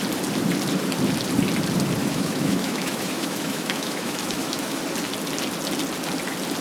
SQN, Brasília, DF, Brasil - Rain and Thunders
Rain and thunders in the nightfall in Brasília, Brazil.
Federal District, Brazil, 14 February, ~18:00